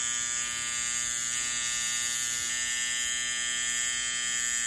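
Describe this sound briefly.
Electric hair clippers running steadily against the skin while lining up a hairline, a constant motor buzz.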